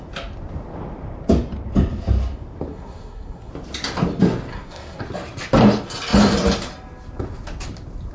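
Clunks, knocks and scraping of a Cub Cadet three-stage snowblower being pulled and turned by hand across a barn floor, engine off. The loudest knocks come about five and a half seconds in, among two longer scrapes.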